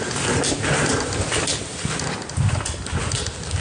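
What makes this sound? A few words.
footsteps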